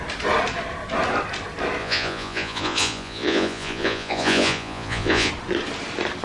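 A dog whimpering in short whines, begging for food, over the crunch of raw carrot sticks being bitten and chewed.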